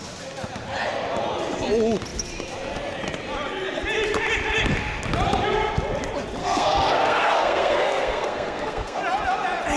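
A basketball bouncing on a gym floor during a game, a series of sharp strikes, amid shouts and voices from players and onlookers echoing in the hall. The voices swell about six and a half seconds in.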